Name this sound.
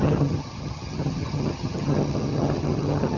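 wind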